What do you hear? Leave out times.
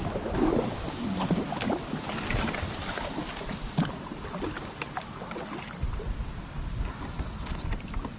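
Reed stalks rustling and scraping along an inflatable kayak's hull and paddle as it is pushed through a dense reed bed, with paddle strokes in the water and many small crackling ticks.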